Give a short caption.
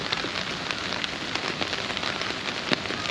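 Steady rain falling, with many small drop ticks landing on a clear plastic umbrella overhead.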